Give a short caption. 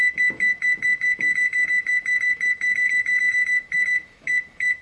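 Electric oven control panel beeping as its buttons are pressed to set the baking time.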